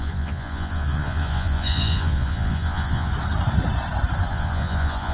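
Steady low rumble of a running vehicle heard from inside its cab, with a brief high-pitched squeal about one and a half seconds in.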